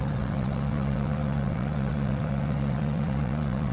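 Twin-turbo race car's engine droning steadily at constant highway cruising speed, heard from inside the stripped cabin.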